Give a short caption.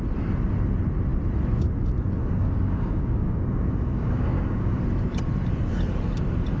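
Steady rumble of a car driving along, heard from inside the cabin: engine and tyre noise.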